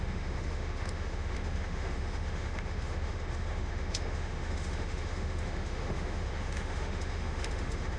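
Steady low rumble and hiss inside a car cabin, with faint scattered clicks.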